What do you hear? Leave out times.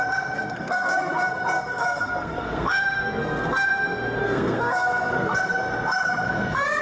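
Mouth-blown goose call played by a skilled caller imitating geese: separate loud honks, each breaking from a high note to a lower one.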